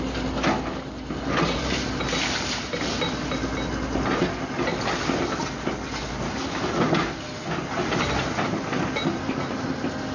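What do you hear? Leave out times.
Komatsu hydraulic excavator running steadily while its demolition attachment crunches and breaks concrete walls, with irregular cracks, knocks and rubble clattering down.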